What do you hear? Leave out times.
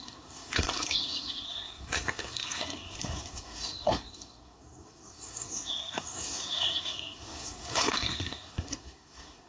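Hatchet splitting firewood on a log: about seven sharp chops at uneven intervals.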